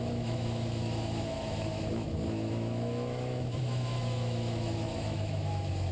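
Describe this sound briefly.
Mini Cooper's BMC A-series four-cylinder engine heard from inside the race car's cabin, pulling hard under racing load.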